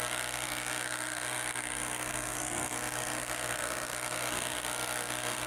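Toy airbrush tattoo machine spraying paint: its small electric motor buzzes steadily, with a steady hiss of the spray.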